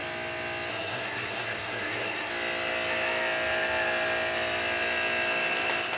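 Motorized sprayer pump running steadily, with the hiss of a fine water spray from a hose nozzle onto the pigs during their bath.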